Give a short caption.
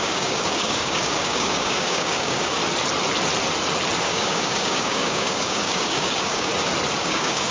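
Steady rain falling: an even, unbroken hiss of many drops with no change in strength.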